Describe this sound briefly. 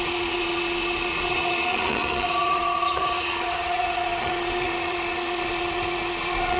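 Electric motor-driven shop machine running with a steady hum, with a few clanks and scrapes of metal against metal.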